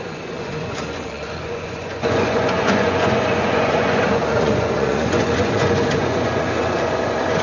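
John Deere 1025R subcompact tractor's three-cylinder diesel running steadily under load while its rear PTO-driven King Kutter rotary tiller churns soil. The sound jumps louder and closer about a third of the way in.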